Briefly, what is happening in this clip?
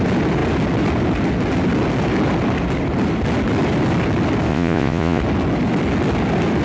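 A barrage of aerial fireworks, the shells bursting so fast that the bangs and crackle run together into one loud, unbroken din.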